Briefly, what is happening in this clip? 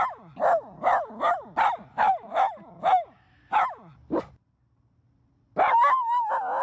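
A dog howling.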